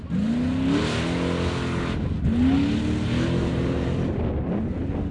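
Lifted Chevy mud truck's engine revving hard, its pitch climbing in repeated surges about every two seconds as the truck powers through the mud.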